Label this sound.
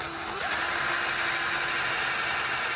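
power drill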